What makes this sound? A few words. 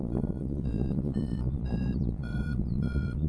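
variometer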